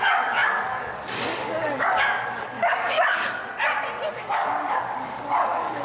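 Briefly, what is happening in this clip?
Shetland sheepdog barking and yipping in short, high calls over and over as it runs.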